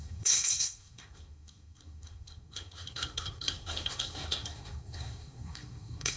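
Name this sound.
power drill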